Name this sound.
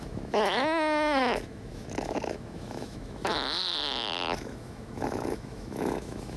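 kitten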